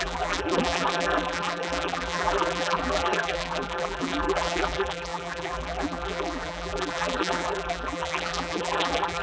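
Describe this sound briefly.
Calm sea water lapping gently, a soft splashing wash that swells and fades several times.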